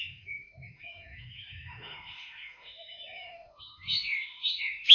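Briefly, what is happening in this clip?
Red-whiskered bulbul singing.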